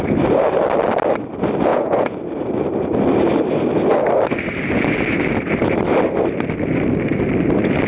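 Wind buffeting the camera's microphone, mixed with dry grass rustling and brushing as someone walks through a field of tall grass.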